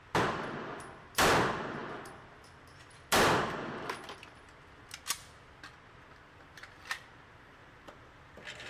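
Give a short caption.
Gunshots ringing through an indoor range.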